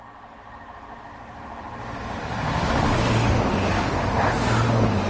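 Chiltern Railways diesel train passing through the station at speed without stopping: its rumble and rushing swell over about three seconds, hold loud for a couple of seconds, then fade away.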